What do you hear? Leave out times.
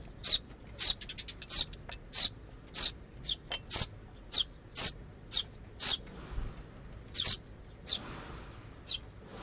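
Eurasian tree sparrow fledglings begging.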